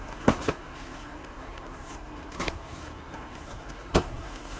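Plastic-wrapped bedsheet packs being flipped through by hand: rustling plastic with a few sharp slaps, two about half a second in, one midway and one near the end.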